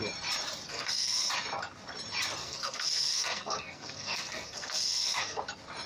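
Wire mesh making machine running: metal clicking and clattering throughout, with a high hiss that swells about every two seconds as the machine cycles.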